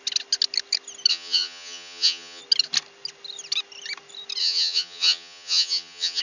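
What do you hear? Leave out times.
Fast-forwarded sound: rapid runs of short high-pitched chirping squeaks with a few brief pauses, over a steady hum.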